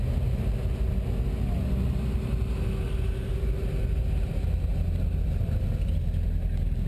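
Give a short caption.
Engines of classic cars and hot rods idling and pulling slowly forward in a queue: a deep, steady low rumble.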